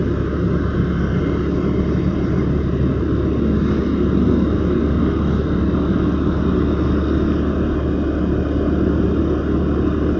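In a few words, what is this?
vehicle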